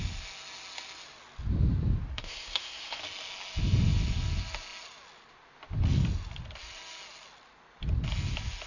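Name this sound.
breathing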